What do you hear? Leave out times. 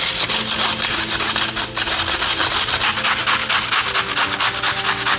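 Raw peeled potato grated on a flat stainless-steel hand grater.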